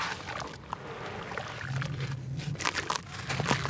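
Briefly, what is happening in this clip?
A wet block of grainy red dirt being crumbled by hand into a basin of muddy water: gritty crunching and crackling, with sloshing water and the trickle of falling grit.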